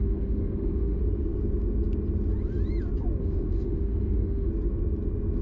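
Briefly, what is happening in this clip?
Steady low rumble of a Boeing 737 MAX 8 airliner heard from inside the passenger cabin.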